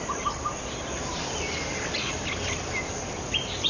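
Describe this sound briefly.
West African tropical forest soundscape: a steady high-pitched insect trill runs underneath birds calling.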